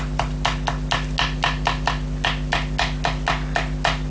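Rapid, even clicking, about four or five clicks a second, as a small hand tool is rubbed back and forth over an acetate panel on card, pressing it down so that the adhesive holds.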